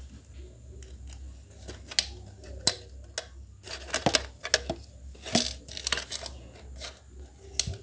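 Handling noise from a metal drink can and plastic bottle parts being moved and fitted by hand: scattered sharp clicks, knocks and rustles, the loudest a single click about two and a half seconds in, with a cluster of knocks in the middle. A steady low hum runs underneath.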